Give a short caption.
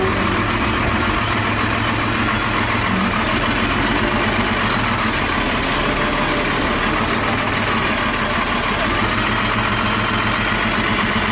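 Terex TA400 articulated dump truck's diesel engine idling steadily.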